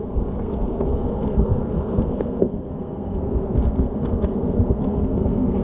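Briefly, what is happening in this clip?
Steady low wind rumble on the microphone and tyre noise from a road bike rolling along a path.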